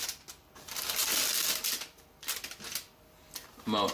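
Quick clicks and rustling from something being handled, loudest between about one and two seconds in.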